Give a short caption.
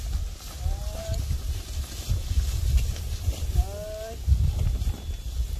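Gusty wind buffeting the microphone in a Nelore cattle herd, with cattle mooing now and then.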